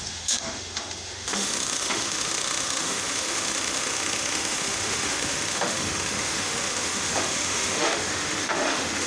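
Tractor engine running steadily while it powers the tipping trolley's hydraulic jack, with a few scattered knocks. The sound changes abruptly about a second in, becoming a denser, noisier engine sound.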